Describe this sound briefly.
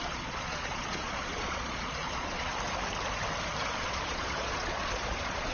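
Shallow stream babbling over stones and leaves: a steady rush of running water.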